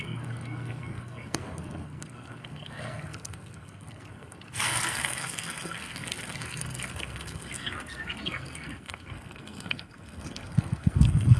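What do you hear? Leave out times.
Soya kebabs frying in hot oil in a pan over a wood fire, a steady soft sizzle.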